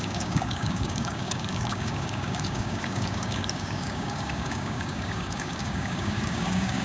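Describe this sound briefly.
Water trickling steadily.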